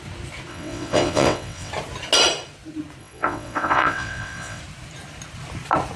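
Metal utensils and dishes clattering as they are handled: scattered clicks, a loud clink about two seconds in, a clink with a short ringing tone about four seconds in, then two sharp knocks near the end.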